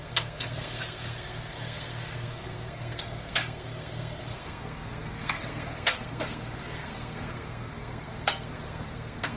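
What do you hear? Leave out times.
Outdoor gas burner under a large aluminium stock pot, burning with a steady low rumble. A long metal spoon stirs the pot and knocks or scrapes against it a few times.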